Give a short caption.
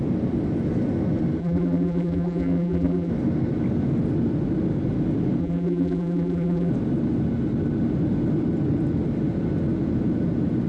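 Steady cabin noise of a Boeing 737-800 in flight.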